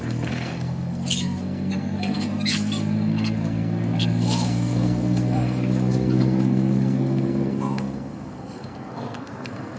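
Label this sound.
vehicle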